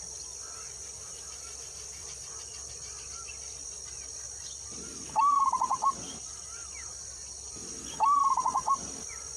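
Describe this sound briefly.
Zebra dove (perkutut) singing.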